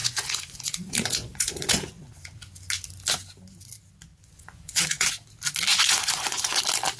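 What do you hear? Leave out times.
Foil Pokémon booster pack wrapper crinkling and being torn open by hand.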